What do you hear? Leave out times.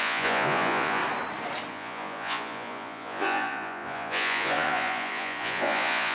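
Automated plastic flower pot production line running.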